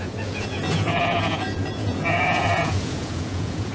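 Bleating of flock animals: two drawn-out, wavering bleats about a second apart, the second a little louder, both fairly quiet.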